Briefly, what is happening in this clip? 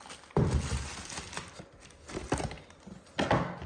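Irregular rustling and crinkling of something being handled.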